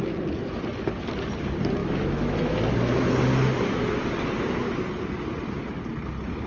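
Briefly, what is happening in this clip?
JCB 541-70 telehandler's diesel engine running as the machine drives and manoeuvres, its revs rising and falling again and again.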